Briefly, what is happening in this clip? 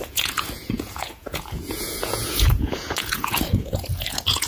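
Close-miked chewing and crunching of crispy pizza.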